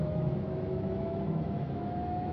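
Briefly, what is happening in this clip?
City bus sitting at a stop with a steady low hum.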